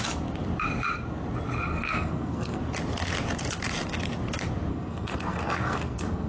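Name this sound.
cracker packet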